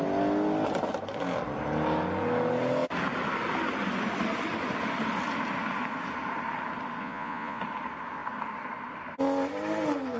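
Audi RS6 Avant's engine pulling away, its pitch rising. After a cut about two and a half seconds in, a second car accelerates away with a rougher, noisier sound. Another cut just before the end brings in a BMW 2 Series coupe's engine revving unevenly as it pulls off.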